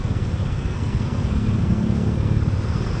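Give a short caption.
Motor scooter engine running steadily under the rider.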